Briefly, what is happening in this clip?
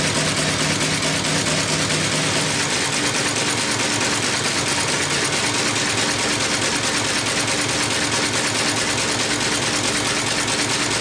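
Goodyear outsole stitching machine sewing a new leather sole to a shoe's welt.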